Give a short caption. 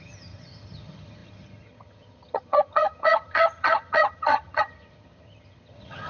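Wild turkeys calling: a run of about nine evenly spaced yelps.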